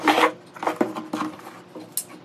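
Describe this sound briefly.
Hard plastic parts of a Toyota Land Cruiser GXR instrument cluster clicking, tapping and rattling as the housing is handled and its lens and bezel are worked loose.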